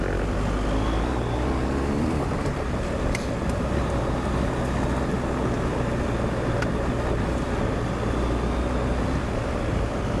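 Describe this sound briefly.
BMW R1250 GS Adventure's boxer-twin engine running under way on an off-road track, its pitch rising and falling with the throttle. Wind and tyre noise run under it, and a few sharp ticks come through.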